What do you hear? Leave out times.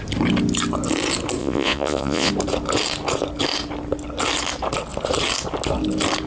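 Close-miked crunchy bites and wet chewing of leafy kimchi.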